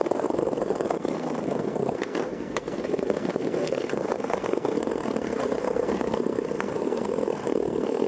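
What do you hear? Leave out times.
Skateboard wheels rolling over brick paving stones, a steady rumble broken by sharp clacks of the board.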